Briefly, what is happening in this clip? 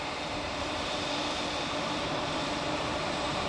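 Two coupled JNR Class EF64 electric locomotives running light, rolling slowly closer and growing steadily louder, with a steady hum and the clatter of wheels on the rails.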